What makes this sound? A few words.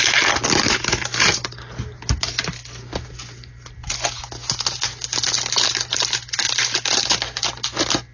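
card pack wrapper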